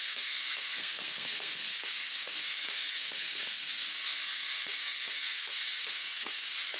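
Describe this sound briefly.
Angle grinder grinding a steel knife blade: a steady high hiss of the disc on the steel over the motor's whine, whose pitch wavers slightly as the grinder is pressed into the work.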